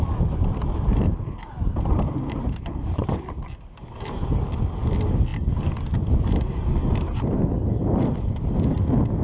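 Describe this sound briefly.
Mountain bike riding fast down a dirt trail: knobby tyres rolling over packed dirt and the bike rattling over the bumps, heard as a loud rumbling noise that swells and eases, dropping off briefly a few times.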